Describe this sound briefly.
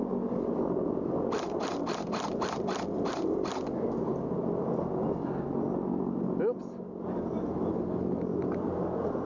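Airsoft guns firing sharp single cracks.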